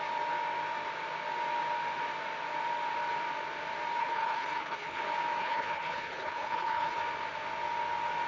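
Sanitizer pump motor running steadily, switched on through the timer's relay during a sanitizing cycle: a constant high whine over an even hiss.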